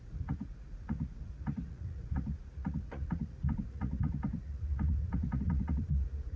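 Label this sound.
clicks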